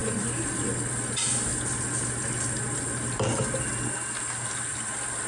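Kitchen faucet running steadily into a bowl of cloudy water as rice is rinsed, with two sharp knocks about two seconds apart.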